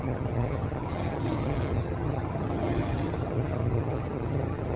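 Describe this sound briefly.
Refurbished Metro-Cammell electric multiple-unit metro train heard from inside the car. A steady, loud low rumble of wheels on track is broken by several brief high-pitched wheel squeals.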